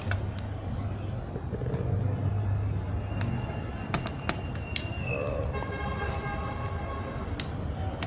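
Light metallic clicks of piston rings being handled and seated on a petrol-engine piston, over a low steady hum. For about two seconds past the middle, a high siren-like tone with several overtones sounds in the background.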